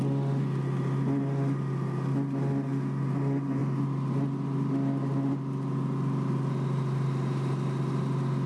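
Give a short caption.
Robinson R44 Raven helicopter in flight, heard from inside the cabin: a loud, steady drone of rotor and piston engine with a strong low hum.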